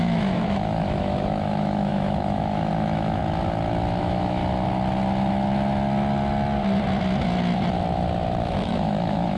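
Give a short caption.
Winged outlaw racing kart's engine heard from on board, running hard at high revs around a dirt oval.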